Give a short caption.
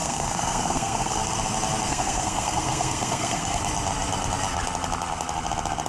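Small single-cylinder engine of a motorized bike running under way, its pitch rising and falling gently with the throttle, with wind rushing over the helmet-mounted camera.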